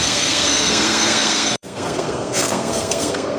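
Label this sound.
background noise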